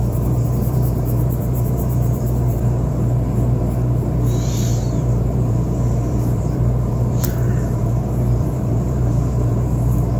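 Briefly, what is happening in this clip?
Steady low electrical hum throughout.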